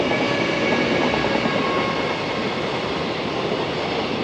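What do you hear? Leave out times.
Container freight train running past on the rails.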